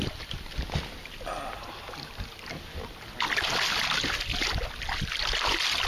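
Hooked largemouth bass thrashing and splashing at the water's surface, in two bouts: a short one at the start and a longer, louder one from about three and a half seconds in.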